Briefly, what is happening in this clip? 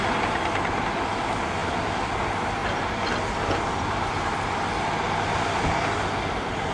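Heavy diesel earthmoving machinery, a dump truck and bulldozer working dirt, running steadily throughout, with a couple of brief sharp knocks.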